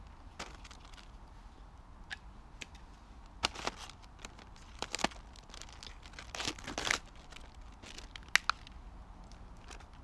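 Plastic packet of diced stewing meat being cut, torn open and crinkled by hand, in short bursts of rustling, the longest about six and a half seconds in. A log fire crackles alongside with a few sharp pops.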